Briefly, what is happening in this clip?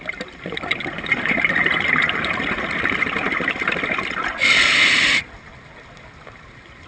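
Scuba diver breathing through a regulator in three slow cycles.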